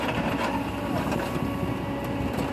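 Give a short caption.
Cat 428F backhoe loader digging. Its diesel engine runs steadily while the bucket scrapes and crushes through soil and broken rubble, with several sharp knocks and cracks where the bucket strikes stones.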